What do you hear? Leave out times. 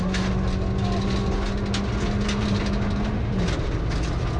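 Ford Fiesta rally car's engine heard from inside the cabin, running hard at high speed in a steady note that dips briefly in pitch a few times. Sharp clicks and pings of gravel striking the car's underside run through it.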